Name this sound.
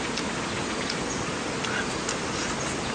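outdoor ambience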